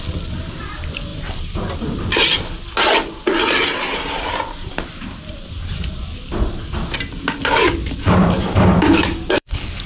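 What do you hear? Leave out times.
Metal ladle and slotted skimmer stirring and scraping in cooking pots, with frequent sharp clinks of metal on metal, and diced chicken frying in a wide metal pan.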